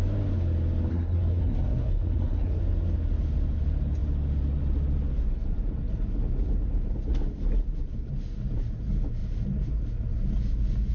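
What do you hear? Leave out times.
Car driving slowly, heard from inside the cabin: a steady low rumble of engine and road noise, with a few faint clicks.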